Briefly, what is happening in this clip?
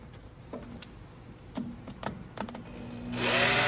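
Electric drill turning a carbide reamer through bronze valve guides in an aluminium cylinder head, pre-sizing the guides.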